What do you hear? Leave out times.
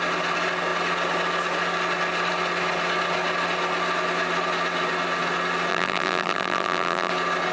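Clay pug mill's electric motor running with a steady low hum, pushing a log of clay out of its nozzle.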